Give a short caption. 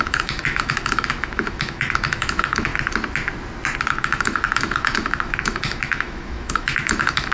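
Typing on a Gamakay 87 mechanical keyboard fitted with TTC Orange linear switches (red stem, 3-pin) lubed with 205g0: fast, continuous keystrokes with a few brief pauses.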